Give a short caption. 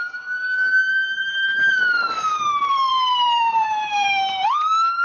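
Police car siren wailing.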